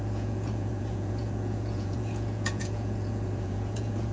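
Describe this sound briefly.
A fork clicking and scraping against a food platter as it scoops up noodles and rice.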